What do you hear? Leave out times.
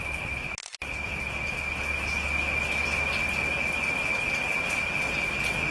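Heavy rain pouring down on trees and foliage.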